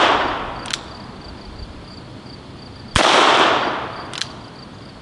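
A .22 LR Uberti Cattleman single-action revolver fires one shot about three seconds in, a sharp crack with an echo that fades over about a second. The echo of a previous shot is dying away at the start. A short, sharp click follows each shot by about a second.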